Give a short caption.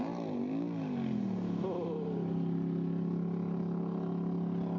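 Jet boat engine running hard, its pitch swinging up and down as the boat is throttled through tight slalom turns, over a steady engine drone.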